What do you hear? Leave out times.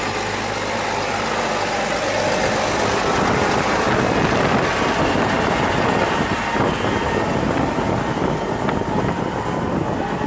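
New Holland T7060 tractor's six-cylinder diesel engine running as the tractor drives up to and over the ground-level microphone.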